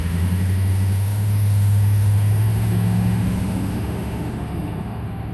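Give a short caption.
Chevrolet Silverado 2500HD's Vortec gasoline V8 running.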